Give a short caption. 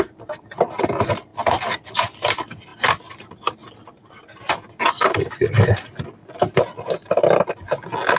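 Hands opening a trading-card hanger box: a long run of crinkles, rustles and sharp clicks from the wrapper, cardboard and cards.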